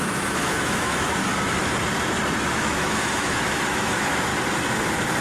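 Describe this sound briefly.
Mount Washington Cog Railway's M6 diesel locomotive idling, a loud, steady engine noise with no change in pace.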